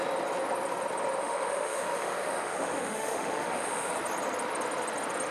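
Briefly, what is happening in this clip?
O gauge model freight train's wagons rolling past on the track, a steady rattling rumble.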